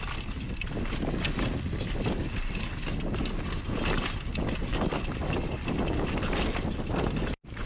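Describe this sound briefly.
Wind rushing over the camera microphone together with the clatter of a mountain bike riding fast over a rough dirt and rock trail.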